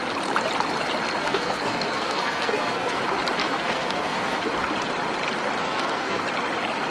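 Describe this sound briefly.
Shallow river flowing over rocks and pebbles: a steady rush of water.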